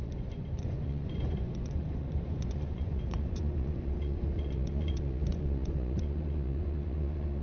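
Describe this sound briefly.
Cabin sound of a Cummins turbo-diesel pickup driving on a gravel road: a steady low rumble of engine and tyres, with many small clicks and rattles from the gravel.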